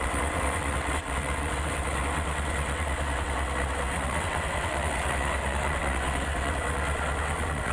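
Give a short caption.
Freight train's lash-up of diesel locomotives (BNSF, ex-Santa Fe and Soo Line units) passing on an overpass, engines running with a heavy low rumble and wheels clicking on the rails.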